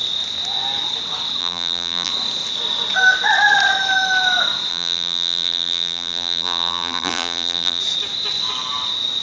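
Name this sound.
poultry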